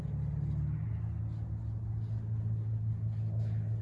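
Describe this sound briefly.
Steady low hum of a running engine.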